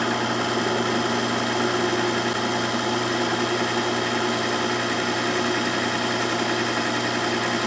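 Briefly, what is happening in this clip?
Bench drill press motor running steadily with an even hum while holes are drilled into a small block of wood.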